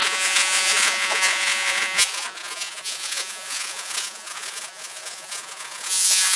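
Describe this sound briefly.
Wooden parts handled, rubbed and knocked against a wooden workbench during assembly.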